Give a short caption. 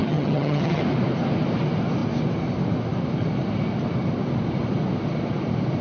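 Steady low rumble of an N700 series Shinkansen running at speed, heard from inside the passenger cabin, with a faint steady high tone above it.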